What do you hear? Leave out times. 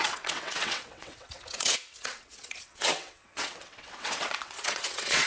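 Glossy magazine paper being ripped and crumpled: an irregular run of tearing and crinkling sounds.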